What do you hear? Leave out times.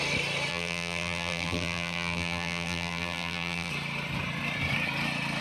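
Midha 7 hp power weeder's small single-cylinder engine running steadily under load as its rotary tines churn through grassy soil.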